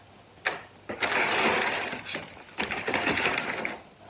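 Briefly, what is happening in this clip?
Packing material being handled as a parcel is unpacked: a click.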